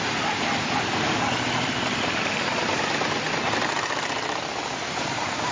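Car engine running steadily under an even rushing noise.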